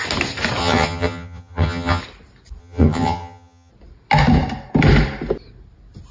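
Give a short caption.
Hands handling the parts of a jug blender: stretches of crinkling and rustling, with knocks and clicks as pieces are set down and fitted together, and short quiet gaps between.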